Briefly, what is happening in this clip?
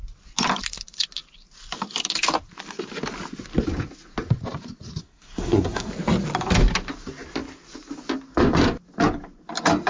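Irregular thunks, knocks and light rattles of camp cooking gear (stove, pots and containers) being handled and set out, with short pauses between bursts of handling.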